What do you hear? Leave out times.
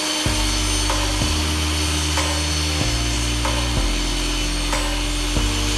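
Benchtop table saw running and cutting a white PVC sheet: a steady sawing hiss.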